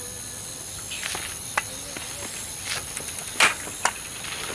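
Steady high-pitched drone of insects, with a few short sharp clicks or knocks, the loudest about three and a half seconds in.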